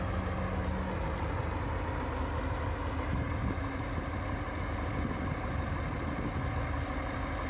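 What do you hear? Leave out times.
Engine of a river cargo barge running steadily, with a low, even pulse.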